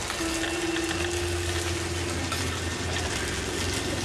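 Sliced onions, ginger-cumin paste and freshly added tomato pieces sizzling steadily in hot oil in a pan, with a spatula stirring through them.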